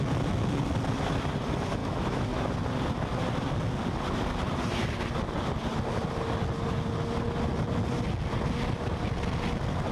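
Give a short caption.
Wind rushing over the microphone with the steady drone of a Suzuki GSX-R1000 inline-four sport bike's engine underneath, cruising at highway speed of about 150–170 km/h.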